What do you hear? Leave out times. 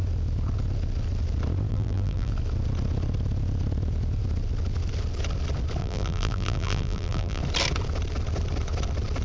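Birkin Seven's engine idling, loud and steady close to the in-car camera.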